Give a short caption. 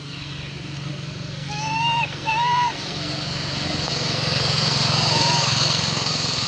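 A baby macaque giving short, high coos that rise and fall, in twos and threes, over a steady outdoor hiss.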